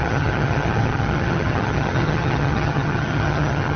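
Steady engine and road noise heard from inside the cab of a moving truck, a constant low drone with a faint steady whine above it.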